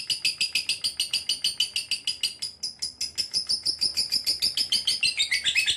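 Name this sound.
lovebird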